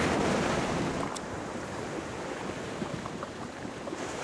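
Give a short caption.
Small waves washing up a sandy beach.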